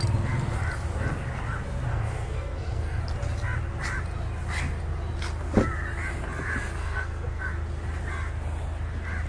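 Crows cawing repeatedly, over a steady low hum, with a single sharp knock about five and a half seconds in.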